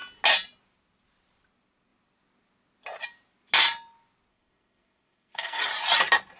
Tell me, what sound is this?
Sound effects > Objects / House appliances
OBJCont Small-Tin3
Metal tin lid on metal tin base contact while sitting on a wooden desktop. Moving, rubbing, scraping and dropping one on the other.